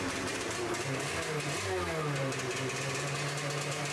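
Stand-up jet ski's two-stroke engine running, its revs rising about one and a half seconds in and then holding steady.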